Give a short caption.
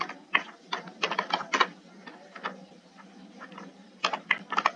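Computer keyboard typing: two fairly faint runs of quick keystrokes.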